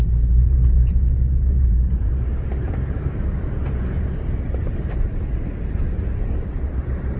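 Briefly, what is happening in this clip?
Vehicle driving slowly along a dirt track, heard from inside the cab: a steady low engine and road rumble.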